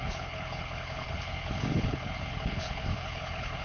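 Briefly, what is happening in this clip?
Pickup truck engine running steadily at low revs.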